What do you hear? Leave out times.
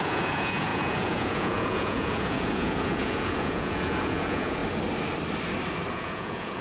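Airbus A320-family airliner's twin turbofan engines at takeoff thrust during the takeoff roll: a loud jet roar with a whine that slowly falls in pitch as the aircraft passes.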